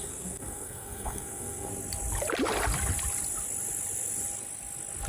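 A hooked carp breaking the surface close in, one short splash about two seconds in, with water churning briefly after it.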